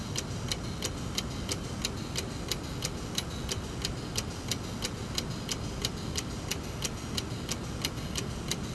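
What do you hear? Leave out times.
Brass mechanical clock movement ticking quickly and evenly as its escapement runs, over a steady low background noise.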